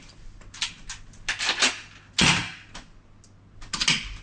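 A sharp air gun shot about two and a half seconds in, among a scatter of lighter clicks and knocks from guns and gear being handled.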